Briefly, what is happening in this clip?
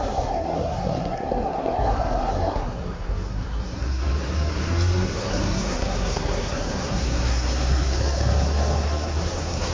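City street traffic: motor vehicles driving past, with engine and tyre noise.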